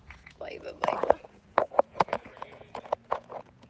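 Irregular sharp clicks and knocks of a phone being handled and moved about, its microphone picking up the handling.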